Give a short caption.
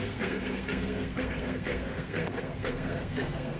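A metal spoon scraping and knocking against a steel bowl and an aluminium cooking pot as fried potato pieces are scraped into the pot, with repeated small clinks and knocks over a steady low hum.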